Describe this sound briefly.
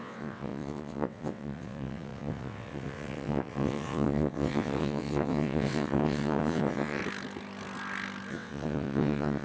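Engine of an off-road vehicle running on the sand dunes, a steady low drone with louder rough stretches as it rises and falls.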